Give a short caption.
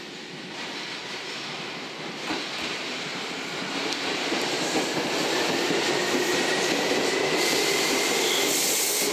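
Seibu 2000-series electric train pulling out and passing close by, its traction motors whining upward in pitch as it speeds up, with wheels knocking over rail joints.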